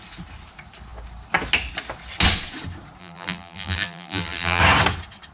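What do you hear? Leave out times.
Plastic housing of a Totally Integrated Power Module (TIPM) being handled and slid back together over its pins: irregular clicks and knocks of hard plastic, with a couple of longer scrapes.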